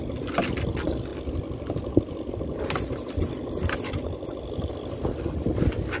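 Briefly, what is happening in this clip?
Small boat's motor running steadily.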